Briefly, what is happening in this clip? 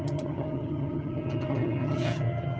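Hagie STS12 self-propelled sprayer's diesel engine droning steadily while spraying, heard inside the cab.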